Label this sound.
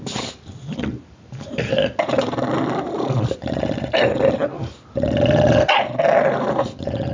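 dog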